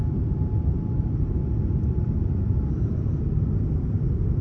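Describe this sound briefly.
Steady cabin noise inside a Boeing 787-9 airliner in flight, a constant low rumble of engines and rushing air.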